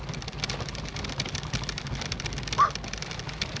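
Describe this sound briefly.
Wind rushing over the camera microphone, with tyre and road noise from a road bike being ridden.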